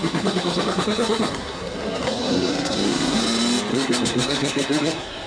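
Suzuki RM85 two-stroke dirt bike engine revved in repeated throttle blips, its pitch climbing and dropping over and over, with a steadier held rev in the middle.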